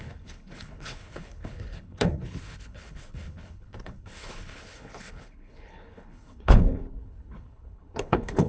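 Hands working on a van door: rubbing and scraping with scattered clicks, a sharp knock about two seconds in, a heavy thump about six and a half seconds in and a few more knocks near the end.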